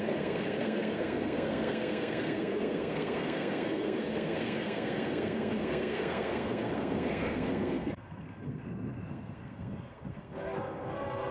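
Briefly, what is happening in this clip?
Empty railroad tank cars rolling past close by at speed, a steady rumble of steel wheels on rail with clickety-clack over the joints.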